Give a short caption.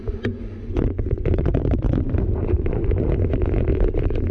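Mountain bike riding fast over dirt singletrack, with wind noise on the microphone and a steady rumble of tyres on the trail. Frequent clicks and rattles come from the bike over bumps and roots.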